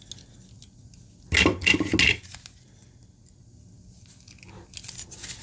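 Brief clatter and clink of metal hand tools, crimping pliers handled to crimp an aluminum bead on thin steel cable, about a second in, followed by a few fainter clicks near the end.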